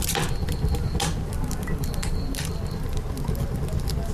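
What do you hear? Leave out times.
Raw chicken pieces, sliced onion and spices being added by hand to an aluminium pot of water: scattered clinks and knocks of a steel plate and bowl against the pot, with small splashes, over a steady low rumble.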